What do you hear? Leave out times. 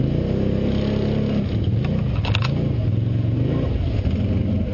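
ATV engine running at low revs while crawling, its pitch rising and falling with the throttle.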